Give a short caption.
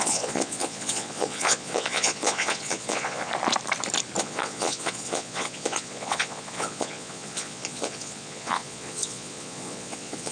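Close-miked eating sounds: a person chewing and biting a meal of rice, pan-fried gyoza and kimchi, with many irregular sharp crunches and clicks of the mouth.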